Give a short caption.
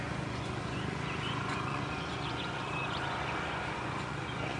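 Rural outdoor ambience: light bird chirps over a steady low hum and breeze.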